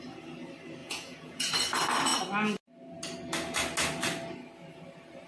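Steel spoon scraping and clinking against a bowl and glass dessert cups while spooning out stewed apricot. There is a loud cluster of clatters about one and a half seconds in and a sudden break just before halfway, then several sharp clinks.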